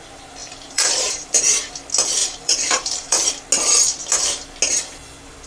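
A steel spoon scraping and stirring bori around a metal kadai: about a dozen short scrapes, roughly two a second. The bori are frying in hot oil underneath, with a light sizzle.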